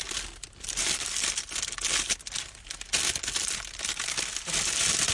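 Clear plastic wrapping crinkling and rustling in irregular bursts as plush dolls in their bags are handled and pulled out.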